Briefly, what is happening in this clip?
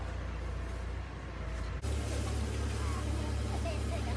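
Truck engine running steadily while its truck-mounted hydraulic grab crane handles scrap metal, a low drone throughout.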